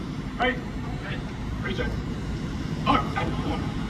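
Outdoor stadium crowd ambience: nearby spectators' voices in short, scattered snatches over a steady low rumble.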